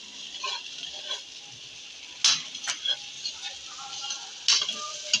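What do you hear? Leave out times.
A steel ladle stirring tomato masala frying in a steel kadhai: a faint steady sizzle, with the ladle clinking against the pan several times, three of the clinks sharp.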